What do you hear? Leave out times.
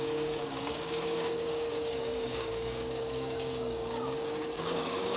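Bagless upright vacuum cleaner switched on.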